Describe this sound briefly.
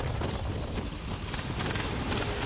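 Go-kart engine running at speed, its pitch rising and falling, under heavy wind rush on the microphone.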